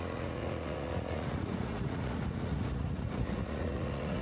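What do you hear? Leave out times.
ATV engine running under way.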